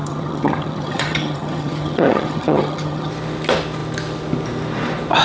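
Close-miked drinking of water from a glass: a few clicking swallows and sharp knocks, the loudest two about two and two and a half seconds in, as the glass is drunk from and set down. A short breathy sigh near the end.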